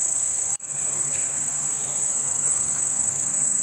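Steady high-pitched drone of insects, cricket-like, with a momentary dropout a little under a second in.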